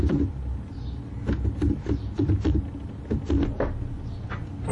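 Typing on a computer keyboard: about a dozen sharp keystrokes in short, irregular runs as a word is entered.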